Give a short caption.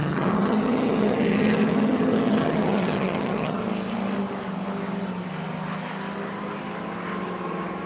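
Diesel drag trucks running hard down the strip, several separate runs cut together so the sound jumps abruptly from one to the next. The engine note in each rises and dips.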